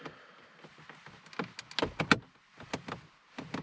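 Hard plastic dashboard trim beside a car's radio unit being pressed and handled, giving a run of sharp clicks and taps, thickest about two seconds in.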